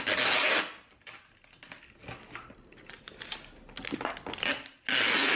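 Packing tape pulled off a handheld tape-gun dispenser onto a cardboard box: a long strip at the start and another near the end, with light clicks and taps in between.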